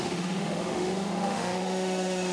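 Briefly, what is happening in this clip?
Chevrolet LS1 5.7-litre V8 in a Nissan 240SX running through a single 3-inch exhaust with one muffler.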